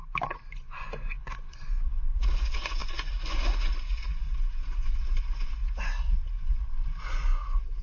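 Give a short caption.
Sea water gurgling and sloshing around a camera held at and under the surface, over a steady low rumble, with scattered knocks.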